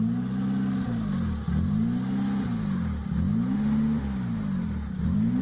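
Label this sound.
pickup engine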